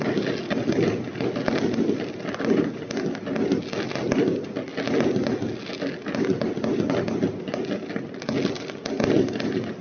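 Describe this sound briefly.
Fireworks going off at close range: a dense, continuous crackle of rapid bangs and pops as shells launch and burst, without a break.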